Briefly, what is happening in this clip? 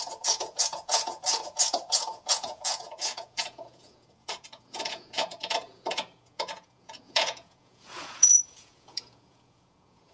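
Ratcheting tap wrench clicking as an M10 × 1.5 tap is worked into a rusty, dirt-filled threaded hole in a steel vehicle frame. A few single clicks come first.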